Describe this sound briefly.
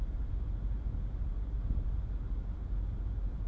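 Steady low engine rumble of an off-road vehicle creeping slowly along a rocky trail, picked up by a camera mounted on its hood.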